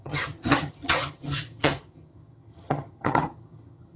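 Quick scraping and knocking strokes from a plastic cutting board being cleared of pepper seeds and handled. There are about five strokes in the first two seconds, then two more about three seconds in, the last a firmer knock as the board is set back down on the stone counter.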